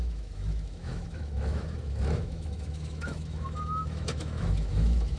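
UAZ-469B's four-cylinder petrol engine running as the vehicle is driven at low speed, swelling with throttle a moment in and again near the end. A few short clicks about the middle.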